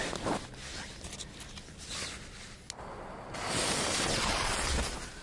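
A sharp click about two and a half seconds in, then a hiss lasting about a second and a half: a firecracker's fuse catching and sizzling.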